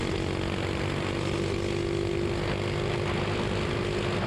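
Minibike engine running steadily at constant revs, then dropping off suddenly near the end to a lower, pulsing beat as the throttle is let off.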